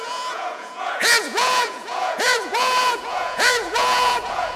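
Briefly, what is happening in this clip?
Voices shouting and chanting together in repeated rising-and-falling calls, held between calls on a steady pitch, as part of an outro soundtrack.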